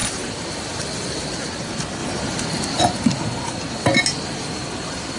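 Wooden poles knocking against each other as they are laid in place: one light knock, then two pairs of sharp clacks, about two and a half seconds in and again a second later.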